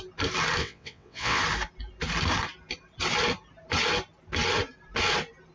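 Hand-held herb grinder being twisted back and forth in rasping strokes, about one a second, as cannabis is ground to pack a bowl.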